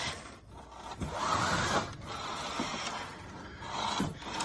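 Rope halyard and elastic take-up lines pulled through blocks and deck fittings on a sailing dinghy, the rope rubbing and rasping over the fittings in a few pulls, with small knocks from the fittings.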